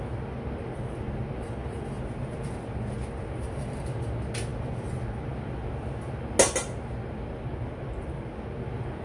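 A metal knife clinking sharply once against a stainless steel bowl about two-thirds of the way in, with a fainter tap a couple of seconds before, over a steady low hum.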